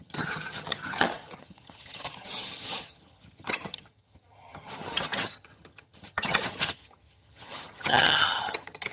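Metal hand tools clinking and rattling in a soft tool bag as a hand rummages through it, with rustling, in irregular bursts separated by short pauses.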